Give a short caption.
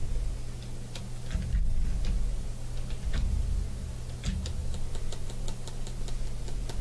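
Irregular light clicks and taps from computer keyboard and mouse use, over a steady low hum, with low rumbling thuds now and then.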